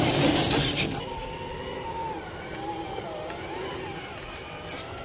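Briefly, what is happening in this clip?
Traxxas TRX-4 Bronco RC crawler driving over rock close by: its electric motor and drivetrain run under the noise of tyres on stone.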